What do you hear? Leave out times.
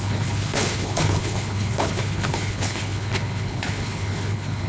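Several people grappling on a padded gym floor mat: scuffling, with a few sharp thumps of bodies and limbs hitting the mat.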